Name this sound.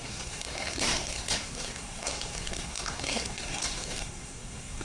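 plastic bag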